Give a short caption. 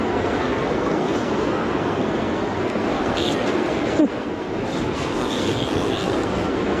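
Steady rush of a fast river running over rocks.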